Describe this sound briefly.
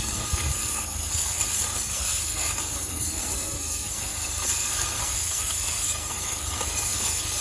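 Oxy-acetylene torch with a scarfing tip blowing a steady hiss as it cuts away welds on the steel grapple plate, throwing sparks.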